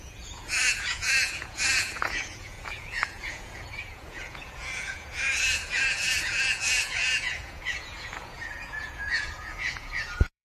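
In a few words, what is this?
bird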